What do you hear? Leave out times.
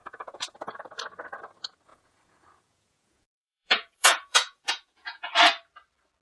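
Clay cat litter rustling and crunching in a plastic pan as it is dug through.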